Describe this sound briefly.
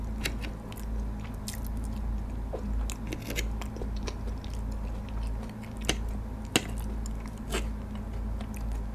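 Close-miked chewing of ramen noodles.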